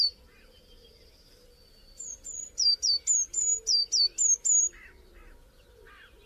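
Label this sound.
bird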